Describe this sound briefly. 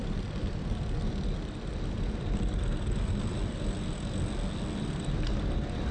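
City street ambience: a steady low rumble of street noise.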